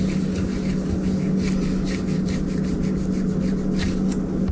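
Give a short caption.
Hands rolling and shaping soft bread dough pieces on a silicone baking mat: soft rubbing with scattered light taps and clicks, over a steady low hum.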